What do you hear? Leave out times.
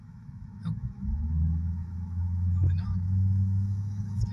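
Low rumble of a car driving on a highway, heard from inside the cabin.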